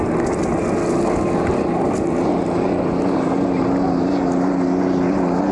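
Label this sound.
hydroplane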